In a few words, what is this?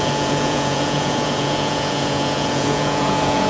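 pressure washer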